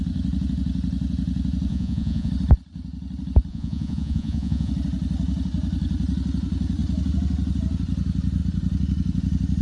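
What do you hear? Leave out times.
Royal Enfield Interceptor 650 parallel-twin through a modified aftermarket exhaust.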